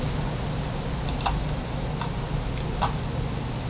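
A few faint computer mouse clicks over a low steady hiss.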